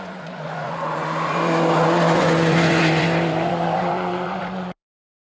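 Mini race car's engine held at steady high revs, growing louder as the car comes through a bend and passes, then easing a little. The sound cuts off suddenly near the end.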